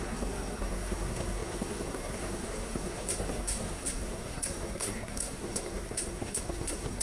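Instant noodles simmering in water in a pan, a faint steady bubbling, with light ticks of a steel spatula against the pan as the noodles are stirred, about two a second from around two and a half seconds in.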